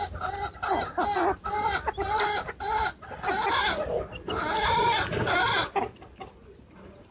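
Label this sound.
chicken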